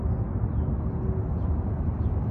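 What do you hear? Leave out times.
Steady outdoor background: wind rumbling on the microphone over a faint, steady hum of distant engines.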